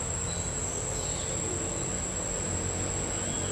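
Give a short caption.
Insects in the forest giving one steady, high-pitched drone without a break, over a low background rumble.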